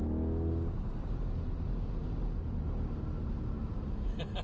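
Chevrolet Corvette C8 Stingray convertible on the move with the top down: steady wind and road noise over the low rumble of its V8 engine.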